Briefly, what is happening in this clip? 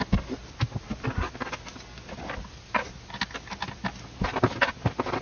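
Handling noise of cable management: irregular clicks, taps and scrapes as computer cables and plastic cable-management parts are moved and worked into place.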